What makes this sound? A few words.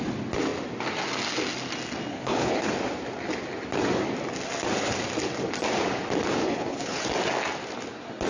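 fireworks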